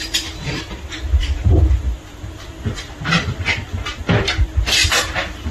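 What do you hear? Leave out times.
Light handling noises of tools and materials being moved: scattered clicks, knocks and scrapes.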